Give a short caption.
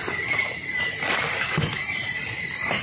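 Steady chirring of forest insects, a constant high tone with hiss above it. Over it come a few short clicks and scrapes from digging in soil and leaf litter.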